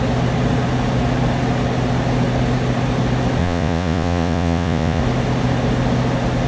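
Spirit box sweeping through radio frequencies: a steady hiss of static over a constant low hum.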